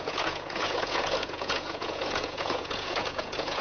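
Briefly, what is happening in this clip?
Pola 500 Super Hockey rod table hockey game in play: a rapid, uneven clatter of plastic clicks and rattles from the rods being pushed and spun and the puck striking the figures and boards.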